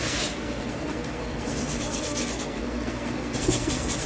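Light scratching and rubbing on Gunpla plastic kit parts being worked by hand, in three short spells: one at the start, one in the middle and one near the end.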